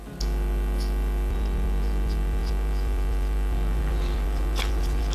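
Steady low hum with faint small clicks and taps from a watch movement and dial being handled in the fingers, one click a little louder about four and a half seconds in.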